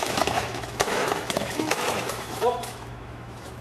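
Sparring sword striking a wooden shield in a rapid flurry of sharp knocks, several a second, that dies away about three seconds in.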